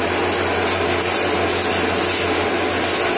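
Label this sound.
hum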